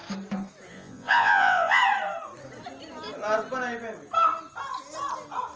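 Men's voices calling and speaking in high, exaggerated tones, loudest in a couple of strained cries about one to two seconds in.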